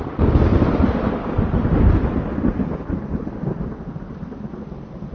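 Thunder over a heavy downpour: a clap starts suddenly, rumbles loudly for two or three seconds and slowly dies away, leaving the steady rain.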